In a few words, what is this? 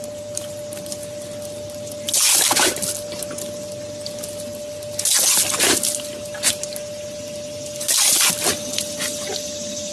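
dog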